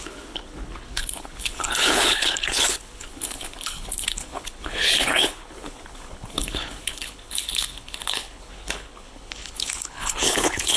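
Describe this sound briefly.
Biting and crunching through whole shell-on prawns, with chewing and crackly shell clicks between bites.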